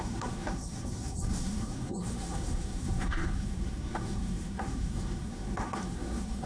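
Chalk tapping and scratching on a chalkboard as a word is written out: a string of short, irregular taps and strokes.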